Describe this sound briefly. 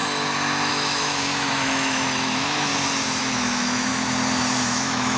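Super Stock pulling tractor's multi-turbocharged diesel engine running flat out through a pull.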